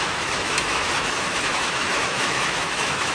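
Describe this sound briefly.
Steady rain falling, a continuous even hiss with no letup.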